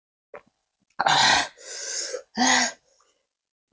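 A woman's loud, breathy vocal sounds: a sharp gasping burst about a second in, a fainter breath after it, and a second burst with some voice in it near the end.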